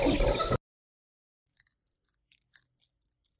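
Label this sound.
owl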